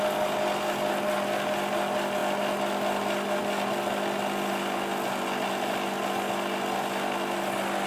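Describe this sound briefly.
Electric mixer grinder running steadily at full speed, its motor whining as the blades blend oil, vinegar and seasonings into a homemade mayonnaise spread that is turning creamy.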